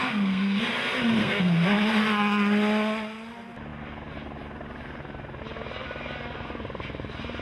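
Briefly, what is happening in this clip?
Super 2000 rally cars, naturally aspirated two-litre four-cylinders, passing one after another at full stage pace. Each engine note climbs high and drops back again and again as the car brakes, shifts and accelerates through the corners.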